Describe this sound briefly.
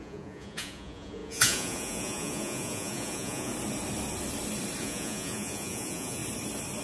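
Handheld kitchen blowtorch.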